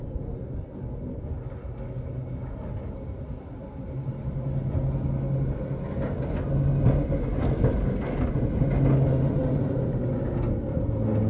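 A motor vehicle running with a low, steady hum, getting louder about four seconds in.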